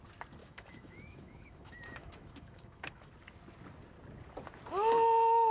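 A man's loud yell, one held note of about a second near the end, rising as it starts and dropping off as it ends. Before it, only faint scattered clicks and knocks.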